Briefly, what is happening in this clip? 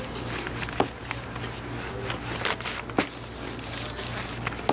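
Cobbler's hammer tapping glued iguana leather down onto the boot piece.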